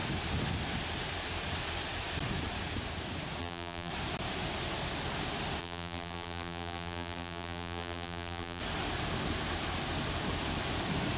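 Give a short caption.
Diesel engine of a passing general cargo ship: a low, steady, pulsing drone that grows slowly louder as the ship draws nearer. Wind rushes over the microphone throughout.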